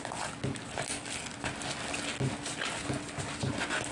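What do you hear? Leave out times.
Hands kneading sticky glue-and-contact-solution slime in a bowl.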